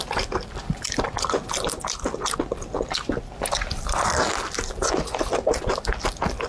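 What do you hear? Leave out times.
Close-miked eating of a flaky, crisp pastry crust filled with black sticky rice. The crust crackles as it is torn and bitten, with steady crunching and wet chewing, and several louder crunches spaced through.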